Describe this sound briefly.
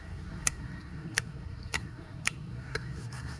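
About ten sharp, irregular clicks from hands working over wrapped stick lollipops, over a steady low rumble.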